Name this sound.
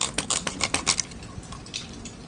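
screwdriver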